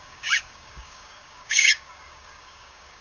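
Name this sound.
bird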